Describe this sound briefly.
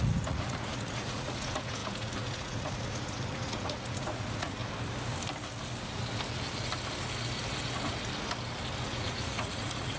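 Steady sizzling and crackling from a Char-Griller Gravity 980 charcoal grill cooking sauced chicken thighs, over a low steady hum. Scattered sharp clicks come from metal tongs against a foil pan and the grate.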